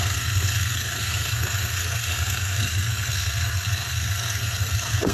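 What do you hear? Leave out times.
Two battery-powered toy train engines' small electric motors whirring steadily as they push against each other under load, with a few brief clicks.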